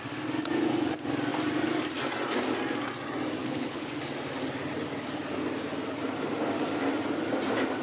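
A small engine running steadily close by, with a few sharp clicks and scrapes as a plastic toy excavator is worked in dirt and grit.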